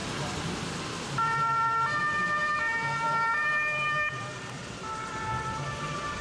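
Emergency vehicle's two-tone siren (German Martinshorn), two pitches alternating about every three-quarters of a second, starting about a second in. It drops in level a little past halfway and goes on more faintly, over a steady background rush.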